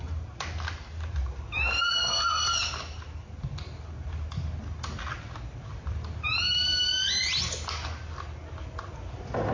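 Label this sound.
monkey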